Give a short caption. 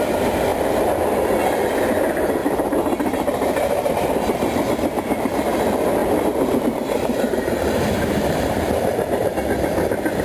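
Freight cars rolling past at speed: a steady, loud rumble and rattle of steel wheels on the rails.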